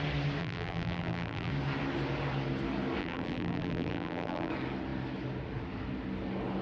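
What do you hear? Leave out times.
Avro Lancaster bomber's four Rolls-Royce Merlin piston engines droning steadily in a low fly-past.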